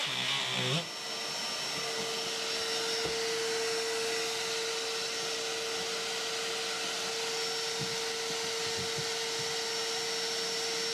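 A cordless power tool winds down and stops about half a second in. Then a vacuum runs steadily, a noisy drone with a single held hum.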